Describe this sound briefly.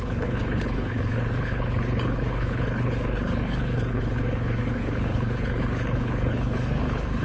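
ATV engine running steadily under way.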